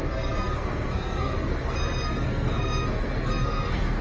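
A vehicle's reversing alarm beeping steadily, a short pitched beep about every second, over a steady low engine rumble.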